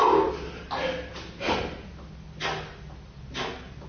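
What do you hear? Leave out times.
A man breathing hard from exertion during burpees with push-ups.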